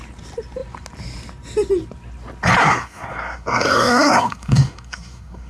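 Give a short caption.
A few short, harsh coughs.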